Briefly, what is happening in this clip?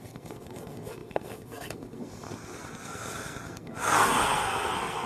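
Pencil scratching lightly on drawing paper.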